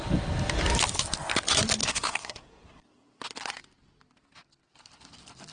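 A car tyre rolling slowly over small objects and crushing them: a run of crackles and cracks for nearly three seconds, then after a pause a short crunch about three and a half seconds in.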